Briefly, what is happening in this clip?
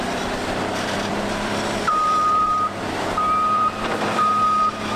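Diesel engine of heavy tracked earthmoving machinery running steadily.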